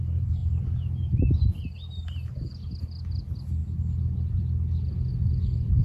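Cattle-shed ambience: a steady low hum under a pulsing high insect trill, with a few short bird chirps about two seconds in and a single dull knock shortly before them.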